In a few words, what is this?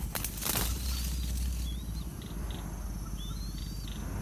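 birds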